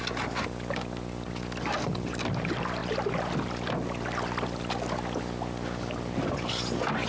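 A canoe being handled on the water: irregular splashes and knocks of paddle and hull, over a steady low hum.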